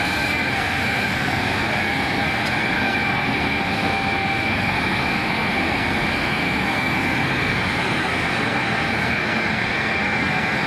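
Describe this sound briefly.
Fire engine running its water pump: a steady, loud mechanical drone with a constant high whine over it.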